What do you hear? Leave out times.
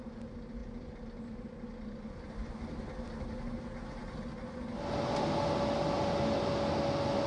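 A vehicle on the move: a steady low engine hum and road noise.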